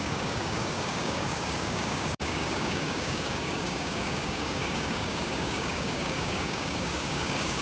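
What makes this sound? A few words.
noise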